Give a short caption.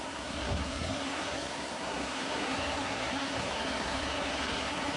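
Multirotor crop-spraying drone's propellers running at full lift, a loud steady whir as it takes off and flies, with a few brief louder rushes.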